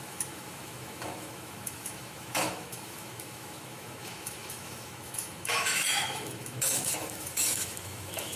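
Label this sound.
spatula in pan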